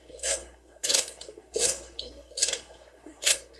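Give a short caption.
Kitchen knife peeling the rind off a Korean melon.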